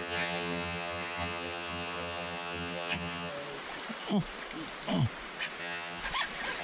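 Steady high-pitched buzz of rainforest insects, with a sharp click in the middle. From about four seconds in come several short cries that fall in pitch, the loudest sounds.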